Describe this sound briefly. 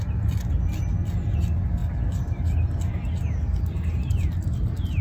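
An opossum chewing and smacking on its food.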